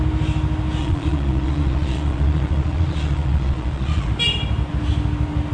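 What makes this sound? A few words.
motorbike horn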